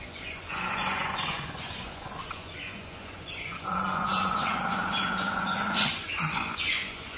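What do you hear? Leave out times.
Shih Tzu growling in five long snarls with pauses between them, the later ones louder.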